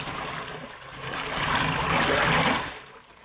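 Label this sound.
water lapping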